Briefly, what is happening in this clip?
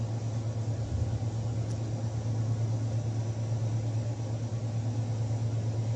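A steady low machine hum with a faint rushing noise over it, unchanging throughout.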